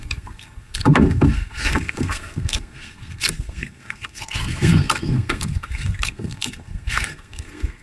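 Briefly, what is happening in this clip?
Wooden paddle strokes splashing water beside a small outrigger canoe.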